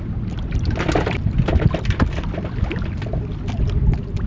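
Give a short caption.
Wind buffeting the microphone on a small outrigger fishing boat at sea, a heavy steady rumble with scattered light knocks.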